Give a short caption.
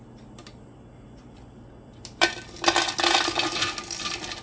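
Raisins poured into a glass mason jar.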